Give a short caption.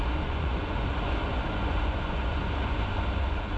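Motorcycle running on the move, heard from the rider's position, with steady engine drone mixed with wind and road noise.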